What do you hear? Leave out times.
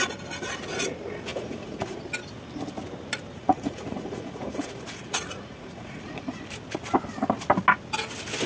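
Thin filo pastry sheets rustling and crinkling as they are crumpled by hand. Scattered light clicks come first.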